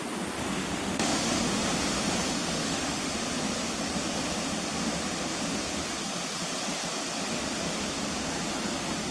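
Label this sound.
waterfall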